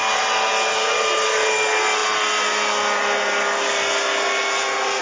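Sunny ultralight aircraft's engine and propeller droning as it flies low overhead, a steady buzzing note that sinks slightly in pitch as it passes.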